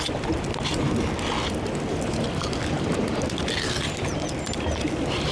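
A spoon mixing soft butter in a wooden bowl: scattered small clicks and soft scrapes over a steady low outdoor rumble.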